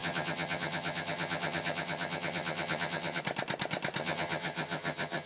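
Press driving a keyway broach down through a steel die blank as the teeth cut the keyway, with an even, rapid mechanical chatter of about a dozen pulses a second that starts suddenly.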